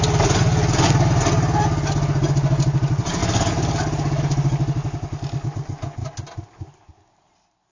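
Small gasoline golf-cart engine running, then switched off: its firing slows and dies away about six and a half seconds in.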